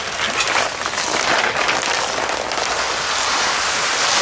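White de-icing granules pouring from a plastic bag onto porch steps, making a dense pattering of many small ticks.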